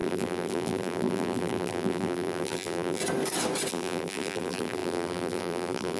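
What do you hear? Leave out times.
Two metal spatulas chopping and scraping egg, cream and sticky rice on the steel cold plate of a rolled-ice-cream machine: rapid metallic taps in repeated bursts mixed with scraping, over a steady hum.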